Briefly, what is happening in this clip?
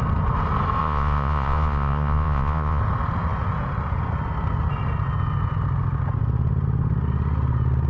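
Yamaha Aerox 155 scooter's single-cylinder engine running while riding, its pitch rising and falling with the throttle.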